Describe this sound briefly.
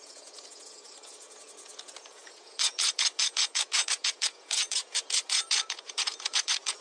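A shovel and a stiff broom scraping and sweeping leaves and dirt across brick paving in quick scratchy strokes. The strokes come in a busy spell, thin out to occasional scrapes.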